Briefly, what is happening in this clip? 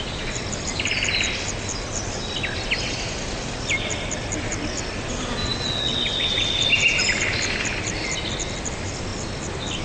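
Several songbirds singing and chirping, with quick trills and short whistled notes, over a steady soft background hiss.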